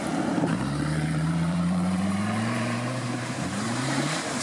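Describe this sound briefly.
Off-road competition vehicle's engine revving hard, its pitch climbing and dropping again and again.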